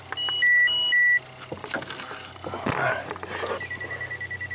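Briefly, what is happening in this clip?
Handheld receiver of a Power Probe ECT2000 open/short locator beeping as it is swept along a wiring harness.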